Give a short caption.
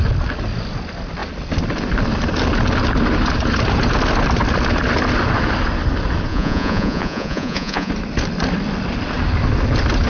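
Mountain bike riding a bike-park trail, heard from a rider-mounted camera: wind rushing over the microphone and tyres rolling, with frequent knocks and rattles from the bike over bumps.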